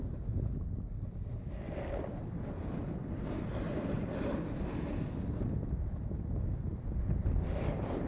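Wind rushing over the microphone of a camera travelling fast downhill, with the scrape of edges on packed snow swelling and easing three times as the rider turns.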